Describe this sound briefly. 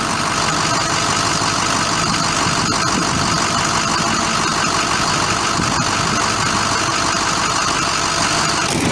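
An engine or motor running steadily at an even idle, with no change in speed.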